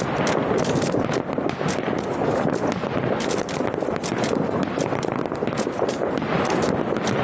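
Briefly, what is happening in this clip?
Aerial fireworks display: a continuous, dense barrage of shells bursting, with bangs and crackling overlapping without a break.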